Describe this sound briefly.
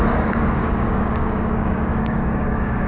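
Car engine and road noise heard from inside the cabin while driving.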